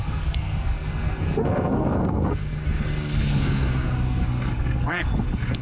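Wind buffeting the microphone of a camera on a moving road bike, over the rumble of tyres on tarmac, with the hum of a motor vehicle whose pitch falls slowly as it passes. About five seconds in, a short rising squeak cuts through.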